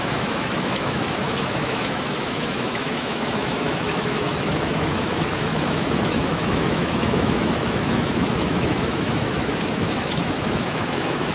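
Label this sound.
rain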